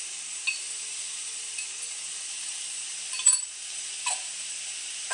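A steel spoon clinking against a steel container and the kadai while coconut oil is spooned into the snake gourd stir-fry: about five short clinks, the loudest about three and a half seconds in, over a faint steady hiss from the pan.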